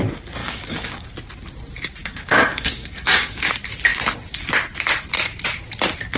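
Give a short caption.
Blocks of gym chalk crushed and crumbled by hand into a clear bowl of broken chalk: bursts of dense, sharp crunching and crackling as the blocks break, with short pauses between handfuls.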